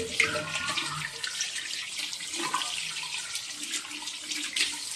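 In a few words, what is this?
running water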